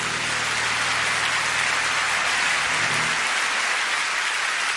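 Concert audience applauding, while the last low chord from the grand pianos rings under the clapping and dies away about three and a half seconds in.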